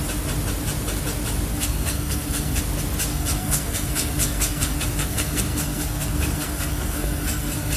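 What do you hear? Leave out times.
Felt-tip marker scratching on paper in quick, repeated colouring strokes, over a faint steady hum.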